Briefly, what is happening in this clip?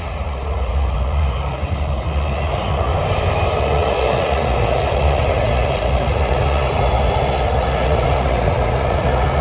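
New Holland combine harvester running as it works canola swaths.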